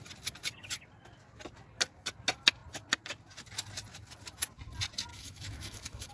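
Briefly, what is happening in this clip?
Bamboo being split and shaved into thin strips with a knife: irregular sharp cracks, clicks and scraping.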